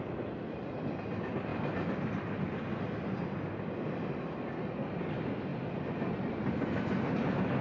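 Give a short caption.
Double-stack intermodal train's container well cars rolling past.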